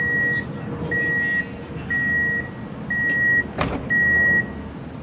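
Stationary CAF light-rail tram sounding a warning beeper: five even, high beeps about half a second long, one a second, over the low hum of the tram. A sharp click comes about four seconds in, just before the last beep.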